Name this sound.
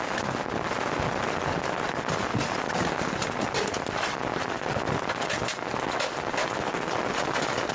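rain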